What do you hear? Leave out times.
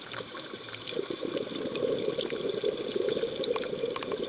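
Scuba diver breathing through an open-circuit regulator underwater.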